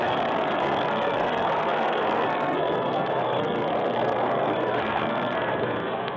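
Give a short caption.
Ship's engine-room machinery running.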